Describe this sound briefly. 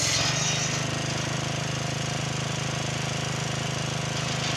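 Small petrol engine driving a circular saw bench runs steadily while the spinning blade cuts through black locust logs.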